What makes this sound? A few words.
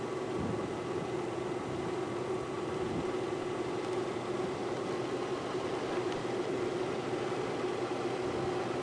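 car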